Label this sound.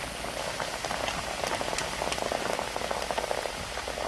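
pouring water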